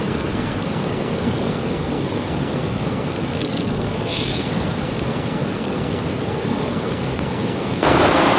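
Steady rushing of a mountain river behind a campfire, with a brief hiss about four seconds in. At about eight seconds a much louder rushing of the stream cuts in.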